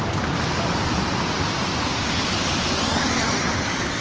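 A car driving off along the street, a steady rushing noise of engine and tyres.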